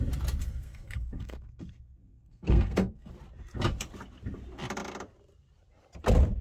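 Minivan engine idling, then shut off about half a second in. It is followed by door clunks: a loud one about two and a half seconds in, a few smaller knocks, and a loud slam of the door near the end.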